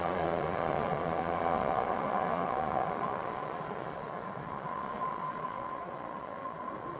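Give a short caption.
Oslo metro MX3000 train pulling out and accelerating: its electric traction drive whines in several tones that rise in pitch over the rumble of wheels on rail. The sound slowly fades as the train heads into the tunnel.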